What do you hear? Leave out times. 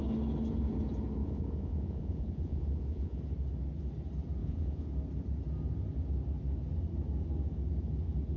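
Passing road traffic heard from inside a stopped vehicle over a steady low cabin rumble.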